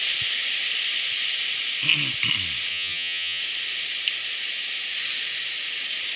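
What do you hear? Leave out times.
Steady rushing hiss of river water pouring over a small weir and through rapids.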